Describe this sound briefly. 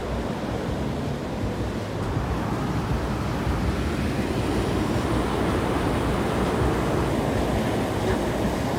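Heavy rain and strong wind in a night storm.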